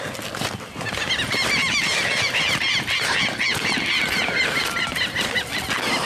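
Birds chattering in many quick, high calls for a few seconds, over scattered footsteps and hoof knocks on a stony dirt track.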